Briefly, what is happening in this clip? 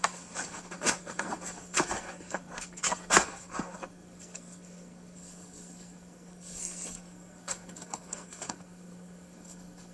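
Handling noise as a smartphone gimbal stabilizer is lifted out of its molded plastic packaging tray.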